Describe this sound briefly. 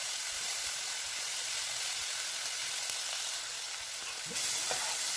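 Shredded cabbage, carrot, bell pepper and peas sizzling as they stir-fry in oil in an uncovered pan, turned with a spatula.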